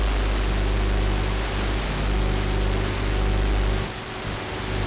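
Loud, steady hiss of static with a low electrical hum, from the audio channel of an analog FPV video link recorded by the goggles. The low hum drops out briefly about four seconds in.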